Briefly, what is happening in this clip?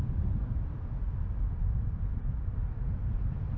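Moving car's wind and road noise: a steady low rumble of air rushing past the microphone and tyres on asphalt.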